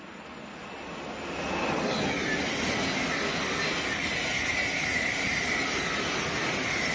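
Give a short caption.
Thameslink Class 700 electric multiple unit passing along the platform at speed.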